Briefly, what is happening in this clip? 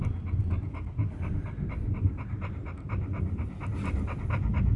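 Big pit bull panting fast and steadily, the quick even breathing of a dog frightened by a thunderstorm.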